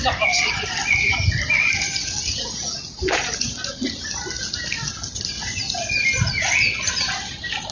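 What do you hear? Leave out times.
Outdoor ambience of a public garden: people's voices in the background, children's among them, with birds chirping throughout.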